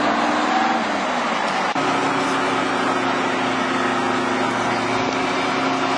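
An engine running steadily, a continuous mechanical hum. After a brief dip about one and a half seconds in, its tone holds constant.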